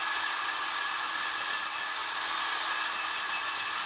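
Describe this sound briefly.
Homemade core drill, an electric angle grinder turning a pipe core bit, cutting wet into concrete.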